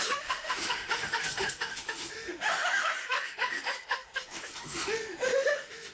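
A person laughing in short repeated bursts, louder and quicker in the second half.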